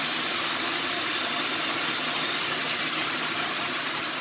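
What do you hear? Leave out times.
Stick (shielded metal arc) welding: the electrode's arc hissing and crackling steadily, over a steady low hum.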